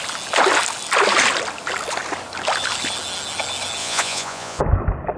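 Hooked trout splashing and thrashing at the water's surface as it is played in close to shore, in irregular wet bursts. Near the end the sound turns duller, with a few short knocks.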